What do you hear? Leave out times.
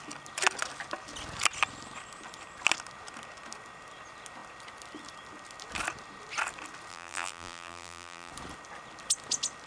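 Greenfinches cracking black sunflower seeds and pecking at the seed-filled plastic tray.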